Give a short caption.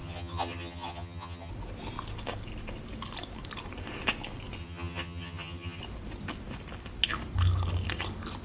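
Close-miked chewing and biting of luk chup, Thai mung bean paste sweets in an agar jelly coating.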